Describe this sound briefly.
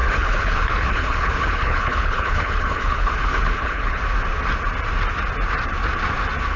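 Steady wind rush and road noise from a Honda Silverwing 600 maxi-scooter cruising on an open road, picked up by a bike-mounted camera, with a drone running underneath. A few faint ticks come through now and then.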